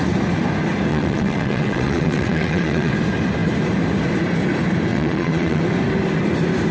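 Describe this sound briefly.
A long freight train of tank cars rolling past close by, its wheels running on the rails in a loud, steady wash of noise.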